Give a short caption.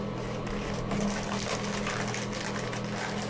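Plastic shrink-wrap and foil trading-card packs being handled and torn open.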